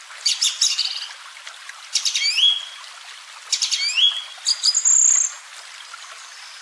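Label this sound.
bird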